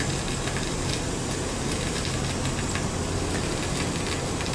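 Vintage Newcomb 1625M tube record player with the stylus riding the lead-in groove of a worn record: steady surface hiss and low mains hum from the amplifier and speaker, with a few faint clicks.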